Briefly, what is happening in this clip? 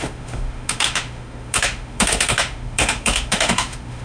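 Typing on a computer keyboard.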